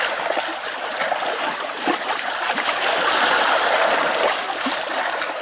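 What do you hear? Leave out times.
Small waves splashing and lapping at the water's edge, a rough wash of water full of little splashes.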